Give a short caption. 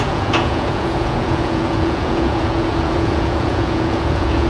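A steady mechanical hum runs throughout, while a plate-loaded strongman yoke is lifted and carried.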